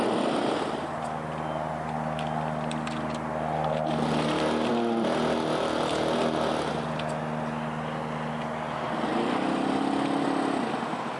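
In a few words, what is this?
drone propellers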